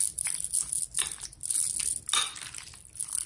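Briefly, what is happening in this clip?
A spoon stirring and folding potato salad in a glass mixing bowl: irregular soft squishing scrapes.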